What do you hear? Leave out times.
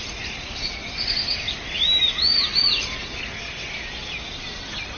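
Birds singing over a steady outdoor hiss.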